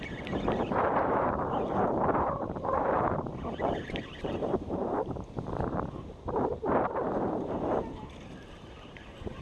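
Wind buffeting the microphone over the sea, a rushing noise that swells and dips, quieter near the end.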